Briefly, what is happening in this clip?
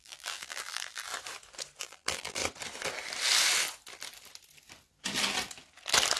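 Plastic bags crinkling and tearing as they are handled and emptied into a bowl. Sparse, faint crinkles and clicks for the first two-thirds.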